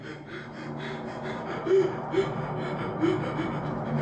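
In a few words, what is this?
breathing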